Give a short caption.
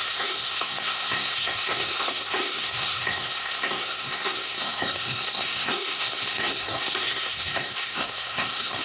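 Sliced onions sizzling as they fry in hot oil and ghee in a stainless steel pot. A spatula stirs them, scraping and knocking against the metal over and over.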